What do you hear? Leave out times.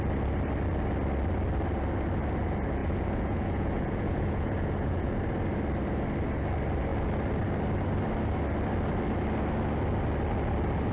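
Light aircraft's piston engine and propeller running steadily in cruise flight, heard from the open cockpit as a loud, even drone.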